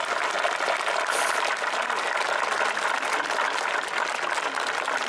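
Audience applauding: a dense, steady round of clapping from a crowd of spectators.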